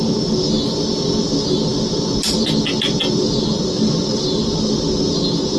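A short run of about five faint clicks of a metal chain necklace and its clasp being worked behind the neck, a little before the middle, over quiet room tone.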